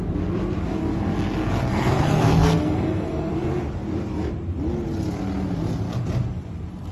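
Several monster trucks' supercharged V8 engines running and revving on the stadium floor. The loudest rev comes about two and a half seconds in, with a shorter one about two seconds later.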